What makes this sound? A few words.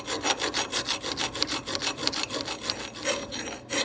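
metal file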